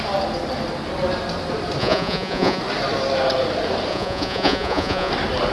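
Railway station booking-hall ambience: a steady background hum with faint chatter of passers-by and a few light knocks.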